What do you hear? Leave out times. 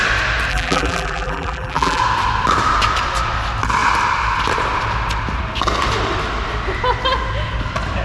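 Pickleball paddles striking a hard plastic pickleball during a rally.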